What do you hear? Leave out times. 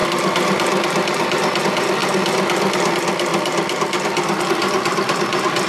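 PP string-wound filter cartridge winding machine starting up and running, a fast even mechanical clatter over a steady hum.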